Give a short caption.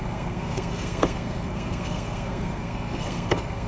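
Steady low machine hum, like an idling engine.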